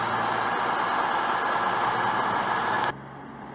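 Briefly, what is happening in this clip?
CrossCountry Voyager diesel multiple unit moving along the platform.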